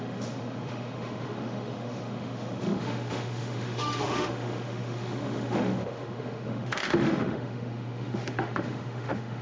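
A steady low hum of kitchen equipment, with scattered clatters, taps and rustles from kimchi being handled and laid out in stainless steel trays. The loudest clatter comes a little past the middle.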